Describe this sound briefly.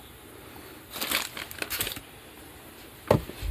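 Aerosol spray can hissing onto a leather shoe in short bursts.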